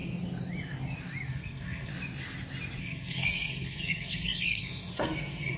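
A glass gin bottle set down on a wooden tabletop: one sharp knock about four and a half seconds in. Underneath are faint, repeated bird chirps over a steady low hum.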